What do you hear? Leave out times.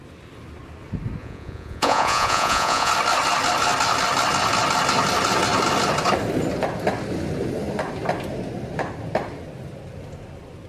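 Fiat 126p's air-cooled two-cylinder engine being cranked over and trying to start after about 30 years standing, catching and sputtering without settling into a run.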